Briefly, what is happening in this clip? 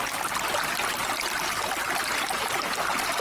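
Steady running water, like a stream trickling over stones, holding an even level throughout.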